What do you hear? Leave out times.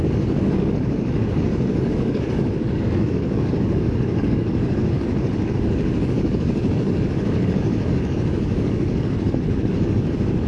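Helicopter in flight: a steady, loud drone of rotor and engine, heaviest in the low end and unchanging throughout.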